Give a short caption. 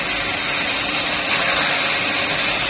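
Fiber laser cutting machine cutting thick steel plate: a steady hiss from the cutting head and its gas jet, with sparks spraying through the kerf.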